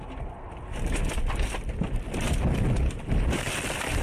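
A car ploughing off the road through brush and young trees, heard from inside the car: continuous loud crashing and scraping as branches strike the body and windshield, with many rapid knocks and jolts over rough ground.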